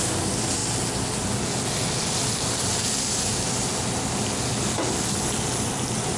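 Flour-dredged red snapper fillet, with minced garlic and shallot, sizzling steadily in hot olive oil in a sauté pan, growing a little louder near the end. One sharp click about four and a half seconds in.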